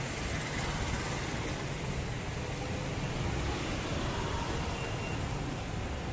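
Steady low rumble of street and traffic noise, with no distinct events.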